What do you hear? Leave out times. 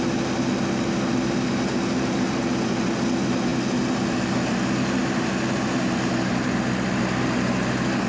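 JCB backhoe loader's diesel engine running steadily at a constant speed while the machine digs, a continuous low engine note with no break.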